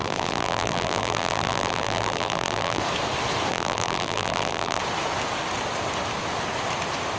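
Heavy hailstorm: a downpour of rain and hail falling in a loud, steady, unbroken rush, with faint ticks of hailstones striking.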